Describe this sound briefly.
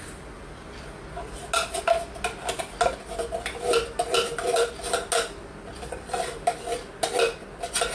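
Tin can of condensed milk clinking and knocking against a wire whisk in a mixing bowl as the milk is poured out.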